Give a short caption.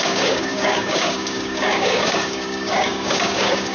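Automatic film-wrapping packing machine for air-dry clay running.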